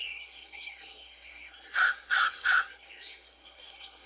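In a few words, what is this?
crow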